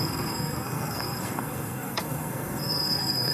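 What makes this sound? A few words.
insect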